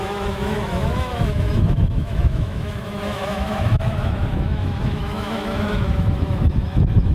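DJI Phantom 2 quadcopter hovering, its four electric motors and propellers making a steady whine that keeps wavering up and down in pitch as it holds position in strong gusts. Strong wind buffets the microphone with a heavy, uneven rumble underneath.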